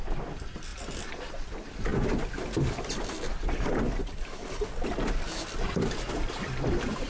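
Choppy sea slapping irregularly against the hull of a small drifting fishing boat, with wind buffeting the microphone in a steady low rumble.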